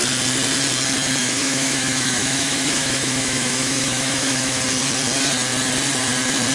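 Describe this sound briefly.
Ported Echo 590 chainsaw with a 42-inch bar running at a steady pitch through a milling cut in white oak.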